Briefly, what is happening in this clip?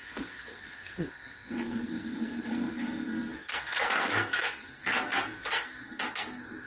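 A wooden spoon stirring liquid in a stainless steel pot of aşure, the liquid swishing faintly.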